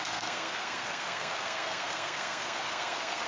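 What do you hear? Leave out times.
Steady rain falling: an even hiss, with a few sharper single-drop taps standing out now and then.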